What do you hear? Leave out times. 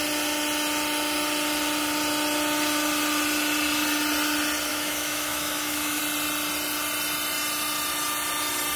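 Electric hydraulic power pack of a vertical textile baler running with a steady hum.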